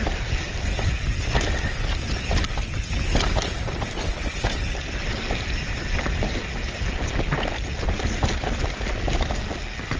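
Mountain bike riding down a rough trail: many short clicks and rattles from the bike's chain and frame over the rolling noise of the tyres, with a steady low rumble of wind on the microphone.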